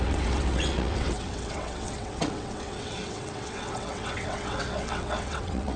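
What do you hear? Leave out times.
Wooden spoon stirring chickpea flour roasting in oil in a frying pan: faint sizzling and scraping.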